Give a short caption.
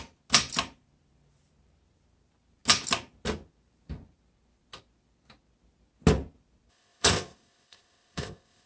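1919 Corona Three portable typewriter being typed on slowly: about a dozen sharp clacks as single keys are struck, at uneven intervals with a few quick pairs.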